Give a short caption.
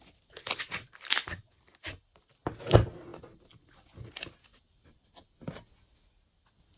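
Glossy slime being squeezed, kneaded and stretched by hand, giving off irregular sticky pops, clicks and crackles.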